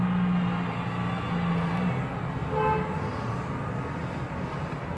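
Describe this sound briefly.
A steady low hum.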